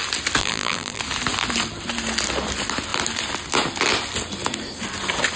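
Plastic bubble wrap being handled and unwrapped by hand, crinkling and rustling, with a cluster of sharp crackles about three to four seconds in.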